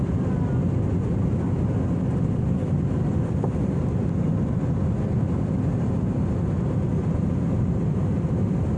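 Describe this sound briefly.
Steady in-flight cabin noise of an Airbus A320-family jet airliner: an even, low rush of engines and airflow heard from a window seat.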